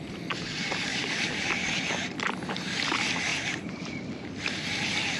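Choppy shallow bay water lapping and sloshing around a wading angler, with a few light clicks.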